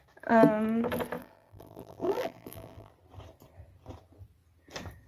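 A woman's brief wordless vocalisation, like a hum, about half a second in, with a shorter one a little later. Between them, faint rustling, scraping and clicks of objects being handled.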